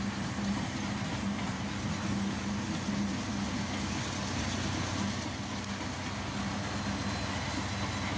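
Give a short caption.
Two Union Pacific diesel-electric locomotives, working as distributed power behind coal cars, pass close by with a steady engine drone and a thin high whine, along with the rolling of the train.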